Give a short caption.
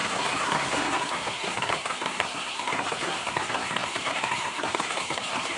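Heavy hail pelting down: a dense, steady clatter of many small hailstones striking the ground, the parked cars and the roofs.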